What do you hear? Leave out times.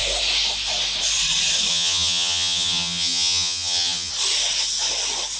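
Air spray gun hissing as it sprays silver paint onto aluminium motorcycle engine covers, in stretches that start and stop.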